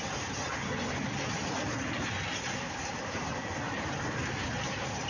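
Covered freight wagons of a goods train rolling past slowly, under 50 km/h: a steady rumble of steel wheels on the rails with clatter from the wheels and couplings.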